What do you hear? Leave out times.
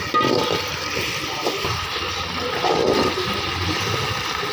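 Chopped onions and tomatoes frying in a metal kadai with a steady sizzle. A metal spoon stirs and scrapes them in several short bouts, with a few sharp clicks of the spoon against the pan.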